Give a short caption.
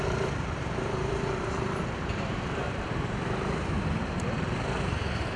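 Outdoor city street ambience: steady traffic noise with indistinct voices.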